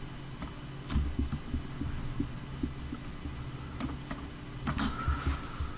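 A handful of faint, scattered computer mouse clicks over a low, steady hum.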